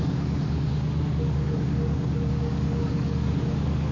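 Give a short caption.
A vehicle's engine running steadily at low speed as it drives through flood water on a street.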